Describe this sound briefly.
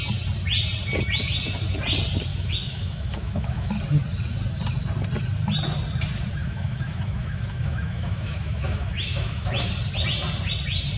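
Outdoor natural ambience: a steady high insect drone with runs of quick, evenly repeated chirps from birds or insects.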